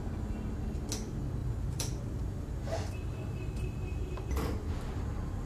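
Scissors snipping through thick cloth: a series of sharp snips, one about every second.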